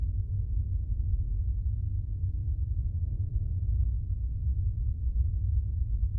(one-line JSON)
{"title": "Kattendijkdok-Oostkaai, Antwerpen, Belgium - Aluminium sheet wall", "date": "2021-05-21 15:00:00", "description": "Sounds of an aluminium sheet wall when hit with fingers.\nRecorded with LOM Geofon going to a Zoom H4n.", "latitude": "51.24", "longitude": "4.41", "altitude": "3", "timezone": "Europe/Brussels"}